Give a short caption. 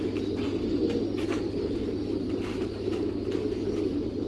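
A dense, steady chorus of many caged pigeons cooing, with scattered light clicks and taps through it.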